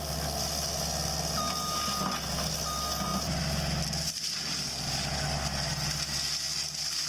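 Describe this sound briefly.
Cat 299C compact track loader with a Brown Brontosaurus forestry mower head, its diesel engine and hydraulic mower running steadily under load with a high whine over it while it grinds down brush. Its backup alarm beeps in three runs of short, evenly spaced beeps as the machine reverses.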